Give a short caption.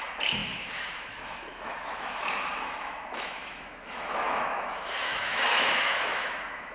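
Ice hockey sticks and pucks on rink ice: sticks tapping and slapping pucks and skate blades scraping over the ice.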